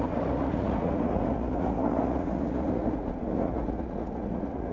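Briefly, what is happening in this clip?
Fukuoka City Subway Nanakuma Line linear-motor train running at speed through a tunnel, heard from inside the rear cab.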